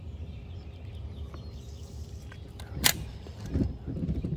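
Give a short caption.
Handling noise while fishing from a small boat: a steady low rumble with a few thumps, sharp clicks and knocks as the rod and reel are worked and cast.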